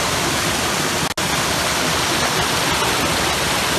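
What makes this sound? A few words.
waterfall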